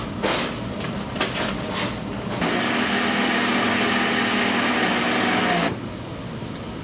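A few sharp knocks and taps, then an electric motor runs at a steady pitch for about three seconds and stops abruptly.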